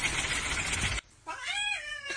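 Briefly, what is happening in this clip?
Tabby cat yowling: two long wavering yowls.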